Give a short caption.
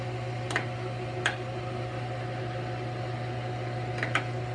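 Metal lathe running with a steady motor-and-gear hum.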